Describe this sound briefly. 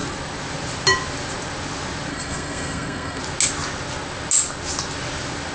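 A small porcelain salt pot being handled with a little spoon.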